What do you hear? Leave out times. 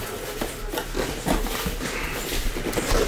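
A sealed cardboard shipping case being opened by hand: cardboard knocking and scraping.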